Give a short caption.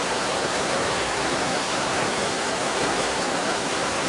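A steady, even hiss with no distinct events, unchanging in loudness throughout.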